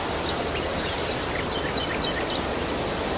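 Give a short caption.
Steady wind blowing over an open field of green barley, with short, faint bird chirps now and then.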